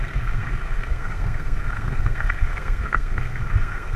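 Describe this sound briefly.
Mountain bike rolling along a dirt singletrack, recorded from a chest-mounted GoPro: a steady rumble and hiss of the ride.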